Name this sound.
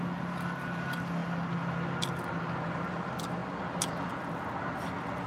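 mechanical hum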